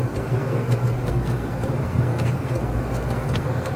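Black felt-tip marker stroking across paper as a scatter of faint scratchy ticks, over a steady low hum.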